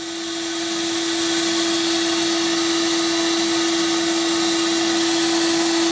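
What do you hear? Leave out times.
A few sharp knocks.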